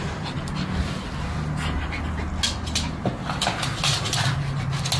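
Small long-haired dog panting while playing, with scattered short sharp clicks.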